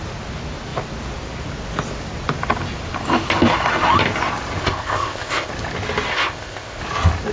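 Siamese kittens shuffling and suckling at their nursing mother: soft rustling and small clicks, busiest in the middle of the stretch.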